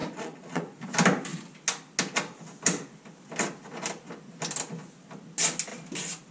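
Socket wrench turning out a radiator mounting bolt: a run of irregular metallic clicks and clacks, a few a second.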